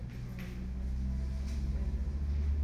Newton Abbot Pumpkin Cafe at railway station
Newton Abbot, Devon, UK